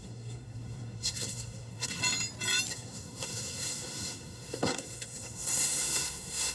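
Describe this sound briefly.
Metal clinks, a quick run of ticks and rustling as a car's drive shaft and CV joint are handled.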